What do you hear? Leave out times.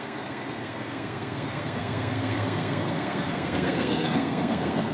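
CN diesel freight train passing through a level crossing.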